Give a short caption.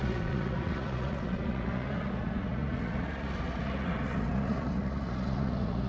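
Police helicopter circling overhead.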